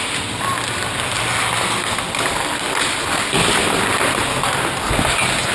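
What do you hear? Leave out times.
Ice hockey play on the rink: skate blades scraping the ice, with sharp knocks of sticks and puck.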